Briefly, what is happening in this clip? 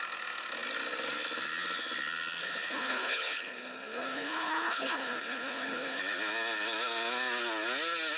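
Motocross dirt bike engine heard from the bike as it is ridden off-road, the revs rising and falling over and over with throttle and gear changes.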